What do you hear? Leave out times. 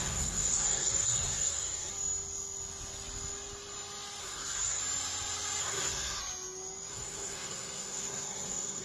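Radio-controlled model helicopter flying: a steady rotor-and-motor drone with a high whine.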